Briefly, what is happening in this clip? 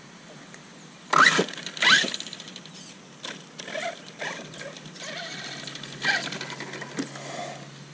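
Handling noises from a Redcat Landslide XTE RC monster truck being turned over and set back on its wheels by hand: scattered plastic clicks and knocks.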